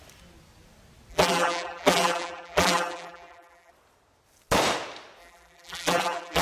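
Handgun shots fired at a target: three shots about two-thirds of a second apart, a pause of about two seconds, then three more. Each crack trails off over about half a second.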